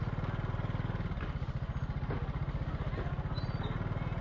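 A small engine running steadily with a rapid, even low chugging, under faint market chatter.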